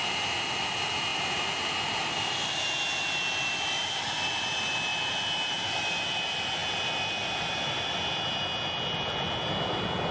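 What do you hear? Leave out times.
F-86 Sabre's single jet engine running.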